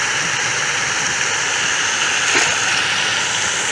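Steady, even hiss of flowing river water, with one brief faint blip about two and a half seconds in.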